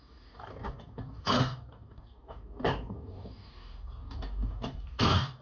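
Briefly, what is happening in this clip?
Metal tools and lathe parts clanking and knocking as they are handled and set down, in about a dozen irregular sharp strikes.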